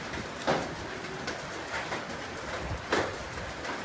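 Rain mixed with hail pelting down on a concrete path and the surroundings: a steady hiss, with a few sharp, louder hailstone hits standing out.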